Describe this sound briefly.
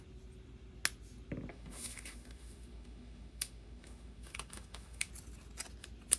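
Paper-card ear-tip packaging being handled: scattered light clicks and short rustles as the card's flap is folded and a silicone ear tip is taken out of its holder.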